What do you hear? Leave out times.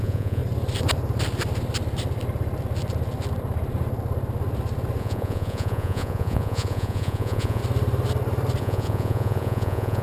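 Honda ATV engine running steadily as the quad rides along a gravel road.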